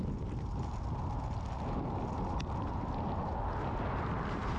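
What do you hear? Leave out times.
Wind buffeting the microphone of a cyclist riding in rain: a loud, steady low rumble.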